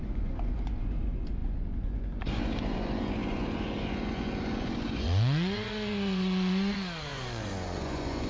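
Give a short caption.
Stihl MS 461 two-stroke chainsaw revving up to full throttle and cutting through a thick poplar trunk. It falls back to idle between cuts, and its pitch sags briefly several times as the chain takes load in the wood.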